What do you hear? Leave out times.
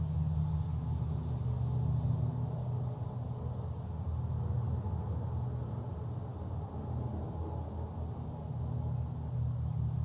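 Outdoor ambience: a steady low rumble with many faint, very short, high-pitched chirps scattered through it. No grouse drumming is heard.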